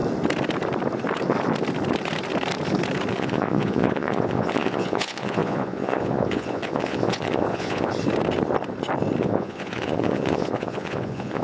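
Wind buffeting the microphone over the steady rolling noise of bicycle tyres on a concrete path, with scattered clicks.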